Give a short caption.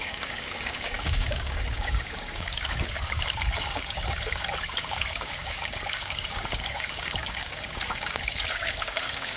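Water trickling steadily, as from a small stream or spring.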